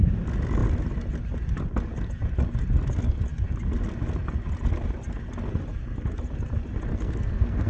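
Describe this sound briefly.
Raw sound of a YT Tues downhill mountain bike ridden fast down a rocky, rooty trail: tyres rolling over dirt and rocks, with the chain and frame rattling constantly over a heavy low rumble.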